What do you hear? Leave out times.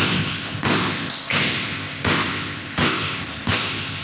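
Two basketballs dribbled together on a hardwood gym floor, bouncing in unison in a steady rhythm, each bounce echoing in the hall. A few short, faint high squeaks come in between.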